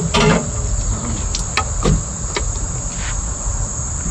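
Insects droning steadily in one high, even pitch, with a few short knocks, the loudest two in the first half second.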